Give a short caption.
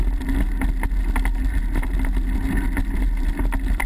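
Mountain bike ridden fast down a dirt singletrack: a steady low rumble of tyres and wind buffeting on the microphone, with frequent sharp clicks and rattles as the bike jolts over bumps.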